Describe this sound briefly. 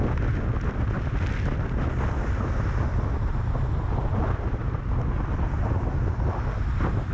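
Loud, steady wind buffeting on the microphone from riding an electric moped at road speed.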